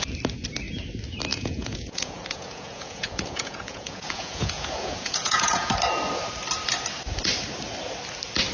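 Split logs set onto a crackling campfire, then metal clinking as a chain and a round steel griddle pan are hung on a wooden tripod over the fire. Two sharp metallic clanks about a second apart near the end are the loudest sounds.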